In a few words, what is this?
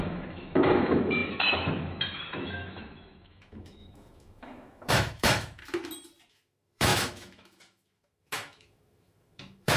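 air pistol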